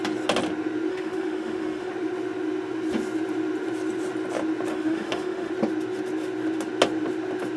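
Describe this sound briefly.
Kenwood GE-622 equalizer's circuit board being handled and laid back down into its sheet-metal chassis.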